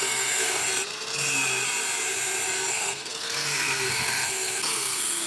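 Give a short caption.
Angle grinder with a thin cutting disc grinding across the teeth of a steel hand file held in a vise.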